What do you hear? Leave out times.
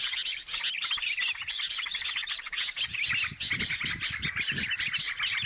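Dense, continuous chorus of yellow-vented bulbuls (trucuk) and sooty-headed bulbuls (kutilang), many birds chattering and calling over one another, used as a bird-trapping lure recording.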